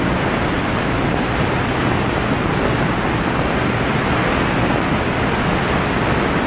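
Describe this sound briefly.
Mine detector sweeping for metal.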